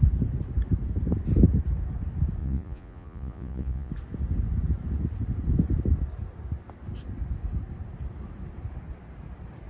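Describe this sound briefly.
Crickets trilling in an unbroken, high, finely pulsing chorus.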